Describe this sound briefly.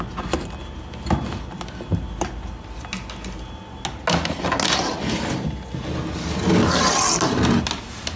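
Hands handling a hollow resin tabletop fountain and its plastic tubing and pump cord: scattered clicks, taps and knocks.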